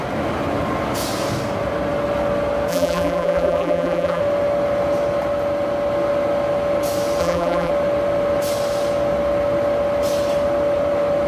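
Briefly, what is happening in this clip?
Continuous toilet-paper rewinder running at about 350 m/min: a steady mechanical hum with a constant whine.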